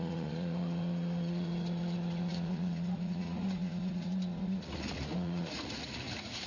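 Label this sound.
car engine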